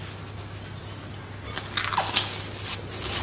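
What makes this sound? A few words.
spatula mixing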